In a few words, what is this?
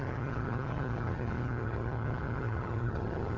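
ATV engine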